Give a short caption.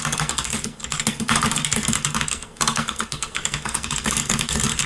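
Rapid, continuous typing on a computer keyboard, dense runs of keystrokes broken by a few brief pauses.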